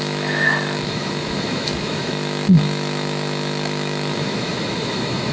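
Steady electrical mains hum on the microphone line, with a brief short low sound about two and a half seconds in.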